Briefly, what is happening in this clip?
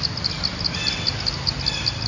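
Insects chirring: a steady high-pitched buzz that pulses rapidly without a break.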